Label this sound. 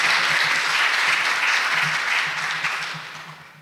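audience applause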